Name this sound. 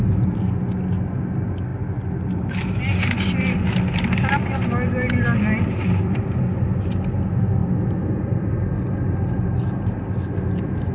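car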